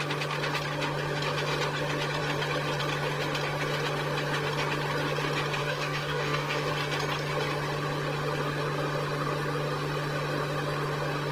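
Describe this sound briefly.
Truck-mounted borewell drilling rig running: a loud, steady diesel drone.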